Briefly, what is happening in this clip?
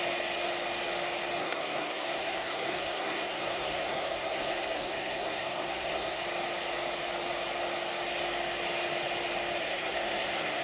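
Steady fan-like whirring with a constant humming tone, from a running iTeraCare handheld terahertz wand held over the body.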